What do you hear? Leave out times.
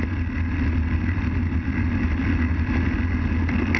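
Steady rush of wind buffeting a bike-mounted camera's microphone on a moving bicycle, mixed with tyre noise rolling on asphalt.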